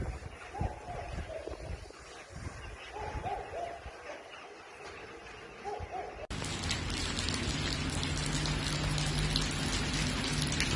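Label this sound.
rain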